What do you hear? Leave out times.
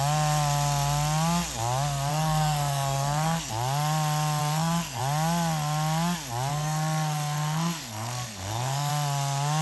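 Stihl two-stroke chainsaw ripping a log lengthwise.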